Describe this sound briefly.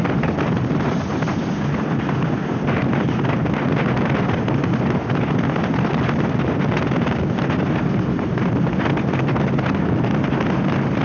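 Steady wind noise buffeting the microphone of a moving motorcycle, with the vehicle's running noise underneath.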